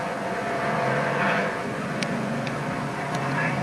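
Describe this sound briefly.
Television sound playing in the room: a steady drone with a voice talking over it.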